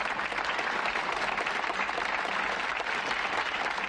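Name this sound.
applause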